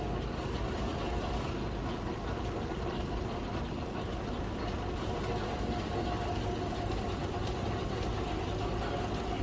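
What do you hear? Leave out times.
Stationary steam engine running steadily, driving the cider mill's flat belts and overhead line shafting: a continuous low mechanical rumble with a steady hum.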